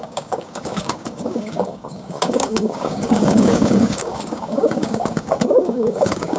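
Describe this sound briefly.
Fantail pigeons cooing, a run of low wavering, warbling calls that overlap through most of the stretch. Short bursts of wing flapping and splashing come from birds bathing in a bowl of water.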